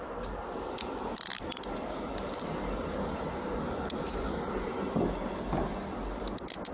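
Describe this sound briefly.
Metal handcuffs being snapped and ratcheted onto a person's wrists: scattered sharp metallic clicks and rasps.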